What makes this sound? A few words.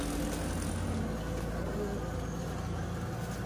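vehicle engine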